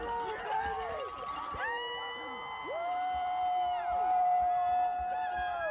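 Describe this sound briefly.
A mix of voices calling and shouting over one another, with several long drawn-out yells.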